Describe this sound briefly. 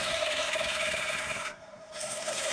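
Wood lathe running with a steady hum while a hand-held turning tool cuts into the spinning log, giving a rough scraping hiss as shavings peel off. The cutting sound is broken by many brief gaps.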